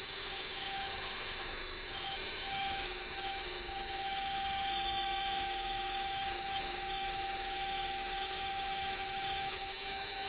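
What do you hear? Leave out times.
LEDF68-1A35 68 mm electric ducted fan running steadily on a 14.8 V 4S battery, a jet-like whine with a steady high tone over rushing air. It holds constant power on a thrust stand, pushing about 1.45 kg of thrust; a lower hum within it creeps slowly up in pitch.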